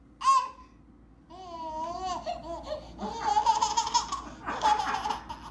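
A toddler squealing with a wavering voice, then laughing in long runs of quick, repeated giggles.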